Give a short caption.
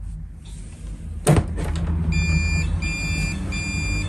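Pyronix Euro-46 alarm keypad sounding its entry-time warning as the entry door is opened.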